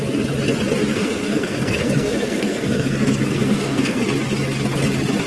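Kubota rice combine harvester running steadily as it cuts and threshes paddy: a constant engine drone mixed with the rattle of the machinery.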